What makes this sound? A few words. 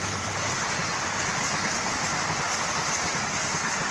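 train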